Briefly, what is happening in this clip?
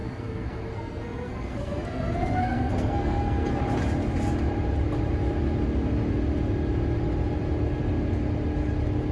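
Airbus A350-900's Rolls-Royce Trent XWB turbofan heard from inside the cabin: a steady whine over a low rumble.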